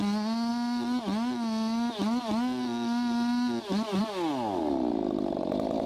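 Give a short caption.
Chainsaw cutting into the trunk of a very large tree, the engine at high revs with its pitch wavering as the chain bites.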